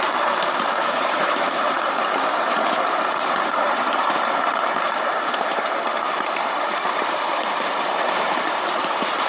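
Miniature railway train, hauled by a model of Metropolitan Railway electric locomotive No. 12, running along the track: a steady rolling noise of wheels on rails with scattered irregular clicks.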